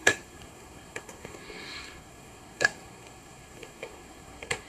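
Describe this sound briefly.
A lock pick and tension wrench working the pin-tumbler keyway of a Master Lock 570 padlock.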